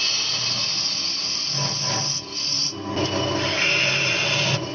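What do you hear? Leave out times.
Bowl gouge cutting the face of a spinning bird cherry blank on a wood lathe: a continuous rough scraping of shavings being peeled off, with a few brief sudden breaks.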